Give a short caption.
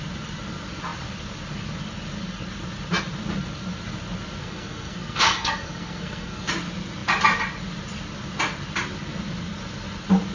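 Tocino boiling in its marinade in an aluminium wok on a gas burner, the water being cooked off: a steady low burner rumble with scattered pops and spits from the bubbling liquid.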